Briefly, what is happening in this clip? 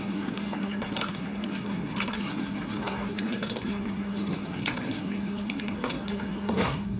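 Water from a Brastemp side-by-side fridge's door dispenser running in a steady stream into a stainless steel pot, splashing and dripping, over a steady electric hum from the dispenser. The fridge's water reservoir is being flushed out after a water filter change.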